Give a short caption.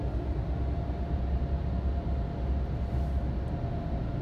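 Automatic gantry car wash machine running, heard from inside the car's cabin: a steady low rumble with a constant mechanical hum.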